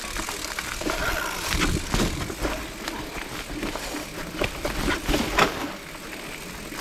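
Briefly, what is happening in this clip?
Mountain bike being ridden over a rough natural forest trail: tyres rumbling over dirt, roots and rocks, with the bike rattling and knocking many times along the way.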